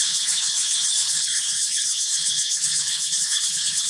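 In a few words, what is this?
insects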